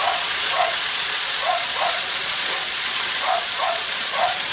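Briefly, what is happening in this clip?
Sliced carrots, peppers and onions sizzling steadily in oil in a wok.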